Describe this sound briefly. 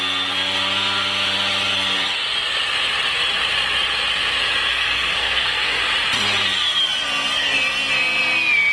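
Makita XAG12 36V brushless 7-inch cordless angle grinder grinding rusty steel with an abrasive disc: a steady high whine with a grinding rasp.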